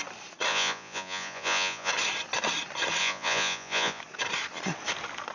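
A hand digging tool chopping and scraping into damp soil in quick repeated strokes, about two to three a second.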